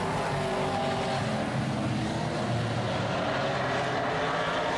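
A pack of vintage modified race cars running at speed. Several engines drone together, loud and steady, their pitches wavering up and down as the cars lap.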